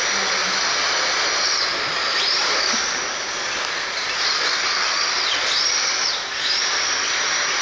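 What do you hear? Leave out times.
RC drift car's small electric motor whining high, revving up and dropping off over and over with the throttle, over the hiss of tyres sliding on concrete.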